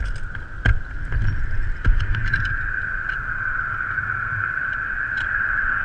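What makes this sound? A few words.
climbing gear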